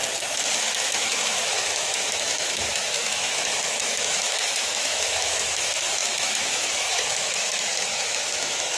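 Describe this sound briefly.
N-gauge model electric train (GreenMax Tobu 50050 series) running along its track: a steady rolling noise with many small clicks. It grows louder as the train approaches and passes close by.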